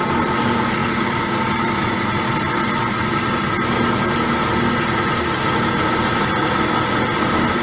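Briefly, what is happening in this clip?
Milling machine running while an end mill cuts a keyway into the arbor press's pinion gear shaft: a steady motor and spindle hum.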